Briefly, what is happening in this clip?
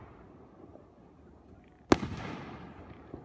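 Aerial fireworks shells bursting.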